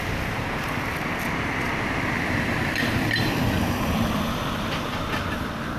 Sound effects > Vehicles
Sound recording of a car passing by and driving over a manhole cover. Recording done next to Hervannan valtaväylä, Hervanta, Finland. Sound recorded with OnePlus 13 phone. Sound was recorded to be used as data for a binary sound classifier (classifying between a tram and a car).
Car, Finland, Field-recording